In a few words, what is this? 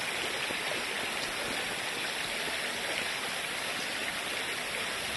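ambient noise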